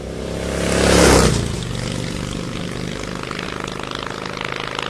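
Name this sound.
engine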